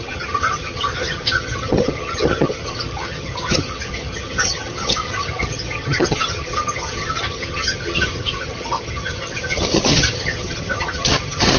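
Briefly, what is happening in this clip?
Leopard gecko chewing a worm.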